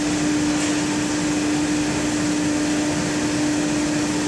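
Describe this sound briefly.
CNC router trimming the edge of a vacuum-formed plastic part: the spindle runs with one steady tone over a loud, even machine noise.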